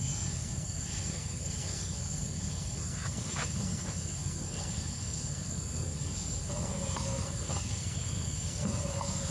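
Steady, high-pitched drone of forest insects such as crickets or cicadas over a low rumble, with a few faint short calls in the second half.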